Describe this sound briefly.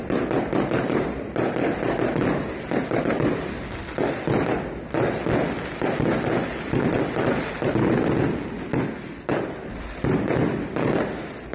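A continuous fireworks barrage.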